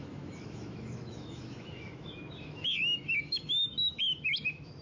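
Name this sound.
magpie-robin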